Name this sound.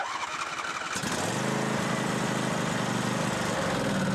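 lawn tractor engine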